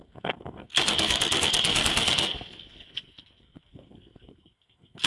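Vehicle turret-mounted M240 machine gun firing long automatic bursts. A burst of about a second and a half starts about a second in, followed by a lull with scattered faint pops and echo. A second burst starts near the end.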